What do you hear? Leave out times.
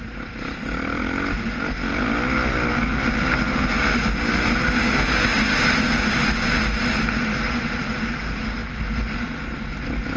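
Dirt bike engine running under way, heard from the rider's camera with wind buffeting the microphone.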